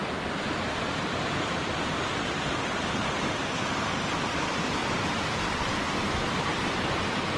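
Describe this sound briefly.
Whitewater river rapids rushing steadily over boulders, a continuous loud hiss of water.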